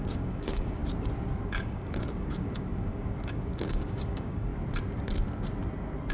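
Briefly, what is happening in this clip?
Poker chips clicking against each other as a player fiddles with a stack.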